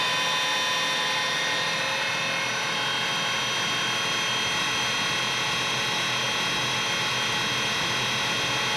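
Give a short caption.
Angle grinder motor driving a homemade electric outboard at full throttle: a loud, steady electric-motor whine.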